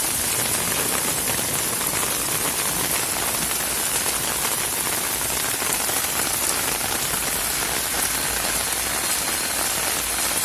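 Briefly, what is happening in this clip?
Heavy rain pouring steadily onto a flooded street.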